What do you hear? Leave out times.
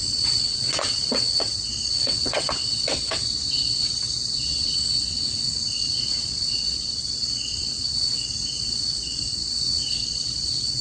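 Night insects calling.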